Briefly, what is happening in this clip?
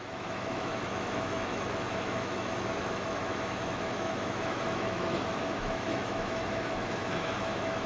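Steady mechanical hum with a constant whine running through it: the bottom-mounted compressor and condenser fan of a two-door glass-front commercial reach-in refrigerator running, a sign that the fridge is working again after repair.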